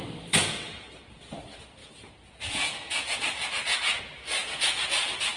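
A sharp knock about half a second in, then a quick run of short scratchy rubbing strokes against a hard surface for a few seconds, with a brief break in the middle.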